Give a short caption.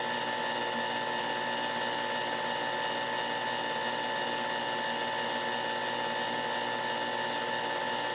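A film projector whirring steadily: its motor and film mechanism make a constant, unchanging whir with several held tones, with no rise or fall as the race cars pass.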